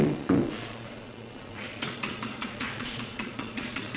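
Metal utensil beating eggs and olive oil in a small stainless-steel bowl, clicking against the bowl about six times a second, starting about one and a half seconds in. Before that, two thumps as the glass olive oil bottle is set down on the counter.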